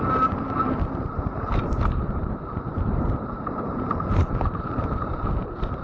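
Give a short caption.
Riding a fat-tire electric bike: wind buffets the camera microphone over the rumble of the tyres.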